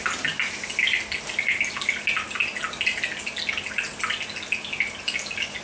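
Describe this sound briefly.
Aquarium water bubbling: air bubbles breaking at the surface in a steady patter of small pops and trickles, with a faint steady hum underneath.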